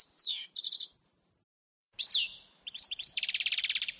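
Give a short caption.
Canary × goldfinch mule (hybrid finch) singing in long, high, fast twittering phrases full of rapid trills, broken by short pauses.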